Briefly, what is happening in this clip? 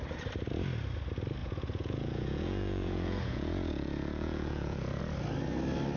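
A motor engine running, its pitch rising and falling again and again.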